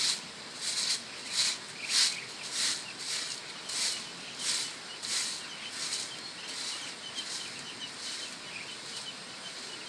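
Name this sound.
broom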